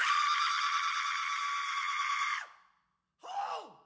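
A person screaming loudly and steadily for about two and a half seconds. Near the end comes a short exclaimed "who?" that falls sharply in pitch.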